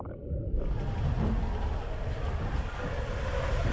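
Rushing water and a low rumble as the rider and body-worn camera slide down an enclosed water slide tube. It sounds muffled for under a second at the start, then opens into a full rushing noise.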